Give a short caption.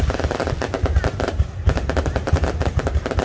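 Fireworks display: a dense, continuous barrage of rapid, overlapping bangs and crackles over a deep rumble of booms.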